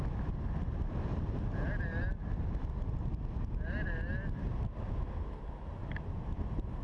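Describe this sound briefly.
Airflow buffeting the microphone of a camera flying under a paraglider, a loud steady low rumble, with brief faint warbling tones coming and going over it.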